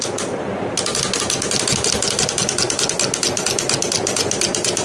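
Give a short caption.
Plastic wind-up toy bird's clockwork mechanism clicking rapidly as the toy walks.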